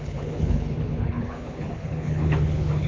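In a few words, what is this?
excavator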